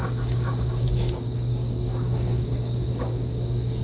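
Low steady hum with a few faint clicks and scratches of fingers handling small parts: the reverse-light wire plug being worked loose from a model locomotive's decoder.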